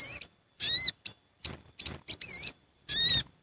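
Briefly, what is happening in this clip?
Olive-backed sunbirds calling as a noisy gathering: many short, high chirps in quick succession, each rising and falling in pitch.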